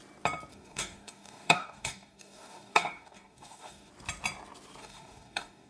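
Metal tongs clinking against a glass bowl and plate as fried chicken pieces are dropped into the bowl: about eight sharp, irregular clinks, several with a short glassy ring.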